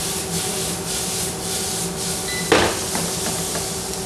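Diced fish frying in a pan on an induction hob, a steady sizzle as the pan is tossed and stirred. A single sharp knock about two and a half seconds in.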